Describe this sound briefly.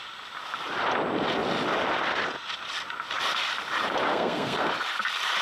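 Skis carving across groomed, packed snow in a series of turns, each turn a swelling hiss that fades again, with wind noise on the microphone.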